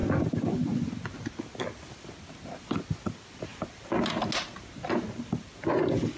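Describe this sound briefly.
Irregular plastic clicks and taps from the Orbeez Crush toy dispenser, with hydrated Orbeez water beads dropping into a plastic cup.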